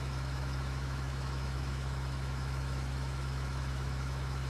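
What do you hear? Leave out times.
Fire truck's engine running steadily at a fixed speed beside the hose lines, a constant low drone that doesn't change.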